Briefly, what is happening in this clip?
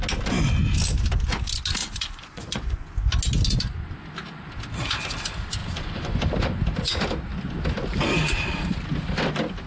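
A hand socket ratchet working bolts loose on an engine's intake: the wrench clicks in irregular runs, with metal scraping and squeaking between strokes.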